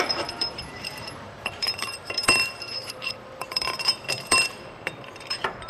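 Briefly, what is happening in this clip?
Steel tie rods being slid through the cast stainless body loops of a multistage centrifugal pump, clinking and rattling against the metal in several clusters, each knock leaving a short bright ring.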